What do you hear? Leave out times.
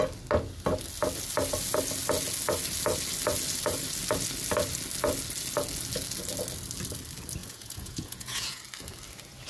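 Sfenj dough frying in hot oil in a nonstick pan.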